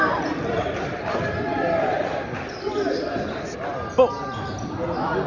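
Basketball bouncing on a gym floor during play, with voices of players and spectators in a large echoing hall. One sharp, loud impact comes about four seconds in.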